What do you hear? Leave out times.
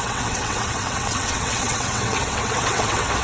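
Chekkalu discs deep-frying in hot oil in a steel kadai: a steady sizzle.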